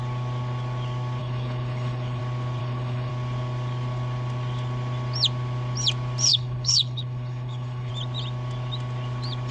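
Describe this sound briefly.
Newly hatched chicks peeping inside an incubator.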